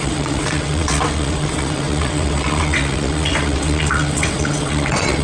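Small clinks and taps of kitchenware over a steady low hum, with one louder knock about four and a half seconds in.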